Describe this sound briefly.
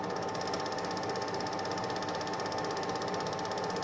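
Super 8 film projector running, its shutter and claw mechanism making a steady, rapid, even clatter with a constant hum.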